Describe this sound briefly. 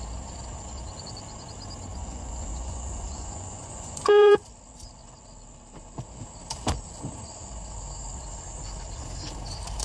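Car engine running at low revs, heard from inside the cabin during slow manoeuvring.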